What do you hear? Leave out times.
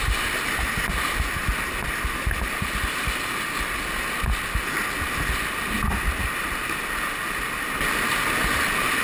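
River rapids rushing around a kayak, with irregular splashes and knocks from paddle strokes.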